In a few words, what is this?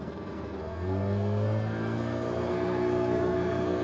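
outboard motor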